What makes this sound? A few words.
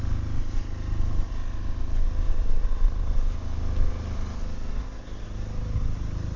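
rumble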